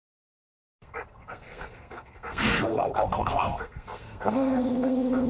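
After about a second of silence, a dog gripping a ball in its mouth pants and growls as it holds on. A man gives the command 'out' partway through, and a steady held voice sound fills the last second or so.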